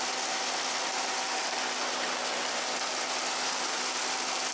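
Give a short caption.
Forage wagon unloading chopped corn silage: the wagon's conveyor and beaters run steadily with tractor-driven machinery, under the hiss of silage pouring out.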